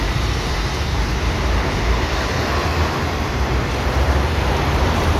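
Steady traffic noise on a wet street: an even hiss over a low, uneven rumble.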